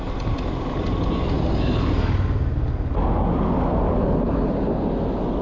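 Steady wind rumble on the chest-mounted action camera's microphone while riding an electric bicycle. A car passes close alongside and pulls ahead, and its tyre and engine noise swells the sound about three seconds in.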